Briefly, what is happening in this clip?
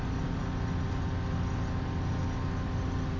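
1993 BMW E36 325i's M50B25 straight-six with aftermarket headers and exhaust, heard from inside the cabin at sustained high speed: a steady engine drone over tyre and wind noise.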